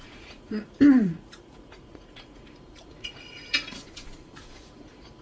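A short falling vocal sound about a second in, then a metal fork clinks against a ceramic tray with a brief ringing tone about three and a half seconds in, among faint small clicks.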